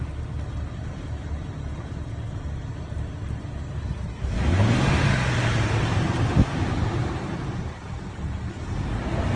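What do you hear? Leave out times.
Jeep Wrangler TJ Rubicon's 4.0-litre straight-six engine running at low revs as it crawls over rocks.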